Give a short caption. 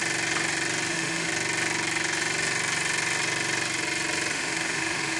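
Microcosm M1 model marine steam engine, a small double-acting brass engine (9.5 mm bore, 15 mm stroke), running fast and steadily on steam from a small boiler.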